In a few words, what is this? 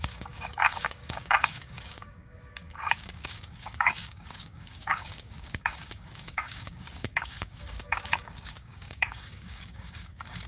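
grinding stone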